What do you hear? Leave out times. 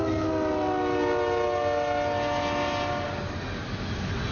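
Union Pacific diesel locomotive's air horn sounding at a grade crossing.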